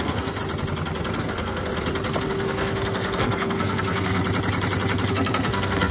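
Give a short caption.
Dürkopp Adler heavy-duty industrial sewing head on an automatic belt-sewing machine, stitching continuously with rapid needle strokes over a steady motor hum.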